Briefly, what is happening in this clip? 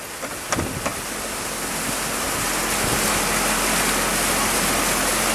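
Muddy pond water rushing and churning through a breach dug in an earth dam, a loud steady torrent like a small waterfall.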